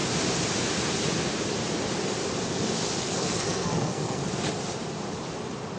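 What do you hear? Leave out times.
Ocean surf.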